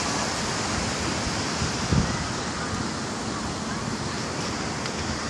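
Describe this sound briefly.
Steady wash of ocean surf with wind buffeting the microphone in low gusts.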